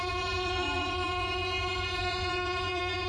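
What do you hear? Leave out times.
Passenger train coaches rolling past with a steady low rumble.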